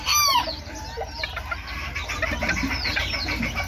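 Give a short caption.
Newly hatched chick peeping over and over in short, falling peeps.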